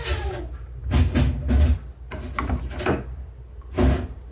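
A few scattered light knocks and clicks of kitchen things being handled around a plastic mixing bowl, with a short falling sound right at the start.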